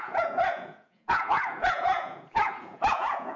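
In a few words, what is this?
dog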